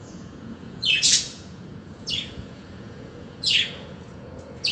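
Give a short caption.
A flock of budgerigars chirping and chattering.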